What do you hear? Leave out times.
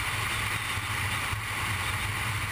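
Steady road noise of a car driving.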